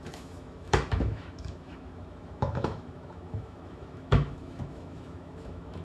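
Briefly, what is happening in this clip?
Short knocks and clatters of small objects being picked up and set down on a hard counter, about five of them spread out, the first the loudest.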